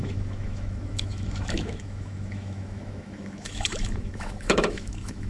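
Boat motor running with a steady low hum, and water splashing about four to five seconds in as a released catfish drops back into the lake.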